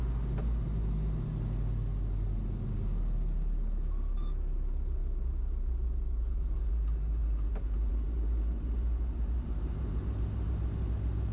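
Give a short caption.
Toyota Land Cruiser BJ73 with a 13B-T turbo-diesel four-cylinder, running steadily while driving under way, a loud low drone with road noise. The engine note rises and falls a few times with the throttle.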